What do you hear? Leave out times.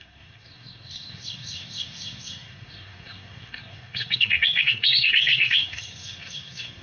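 Caged decoy bulbul singing.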